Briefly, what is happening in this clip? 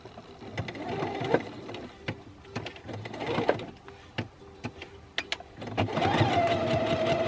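Pfaff Quilt Ambition 2.0 computerized sewing machine stitching a short seam.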